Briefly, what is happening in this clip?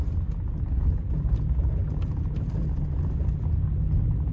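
Truck driving on a rough dirt road, heard from inside the cab.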